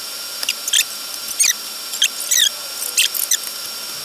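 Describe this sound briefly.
A small screwdriver working screws into the cover of a WatchGuard Firebox firewall case. About ten short, high squeaks and clicks come at uneven intervals, and a few of them slide in pitch.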